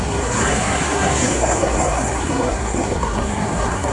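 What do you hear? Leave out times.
Bajaj Discover 150F motorcycle's single-cylinder engine running as the bike rides along, with air rushing over the phone microphone.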